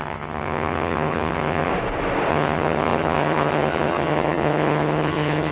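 C-130J Hercules turboprop engines running as the aircraft rolls toward the listener: a steady drone with a low hum, growing slightly louder.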